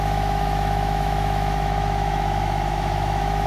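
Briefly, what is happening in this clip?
An engine running steadily with a constant high whine over it.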